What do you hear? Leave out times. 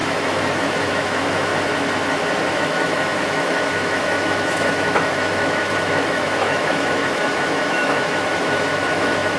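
AMC 1500H crankshaft grinder running, its grinding wheel and workhead spinning the crankshaft, a steady whir with a faint high whine. The wheel is set close to the journal but not yet cutting.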